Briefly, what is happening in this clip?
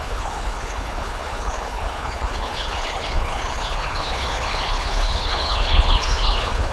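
Small songbirds chirping at a garden feeder in quick clusters of short, high calls, with pauses between the bouts, over a steady low background noise.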